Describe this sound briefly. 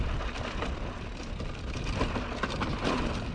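Mountain bike riding over a rough, rocky dirt trail, with a heavy low rumble and a constant clatter of tyres and rattling parts.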